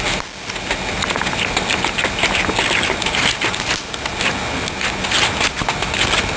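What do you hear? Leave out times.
Paper pages of a notebook and a paperback book being leafed through.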